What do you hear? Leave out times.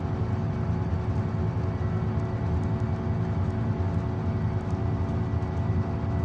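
Scania Citywide LE 12M city bus heard from inside the passenger cabin while driving.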